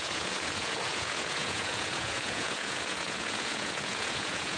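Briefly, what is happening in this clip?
Heavy rain pouring steadily onto flooded ground and standing water, a constant even hiss.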